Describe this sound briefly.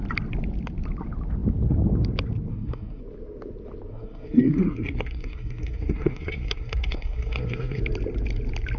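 Underwater sound picked up by a camera in shallow sea water: a steady low rumble with many scattered clicks and crackles, and now and then a short gurgle.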